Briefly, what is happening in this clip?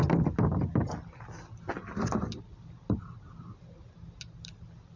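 Hard plastic car interior trim pieces knocking and clattering against a plastic bin as they are handled.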